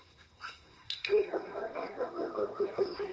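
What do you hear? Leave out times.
Puppy whining and yipping.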